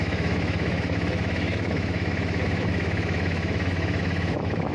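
Small motorcycle engine running steadily under way, a fast even pulse with a low hum, getting a little quieter and rougher near the end.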